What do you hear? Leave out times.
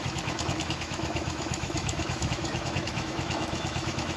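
Hero Honda motorcycle's single-cylinder four-stroke engine running steadily at idle with an even, rapid beat. It is running on brown gas (hydrogen-oxygen) from a potassium hydroxide electrolysis cell fed into the carburettor, with the petrol supply disconnected.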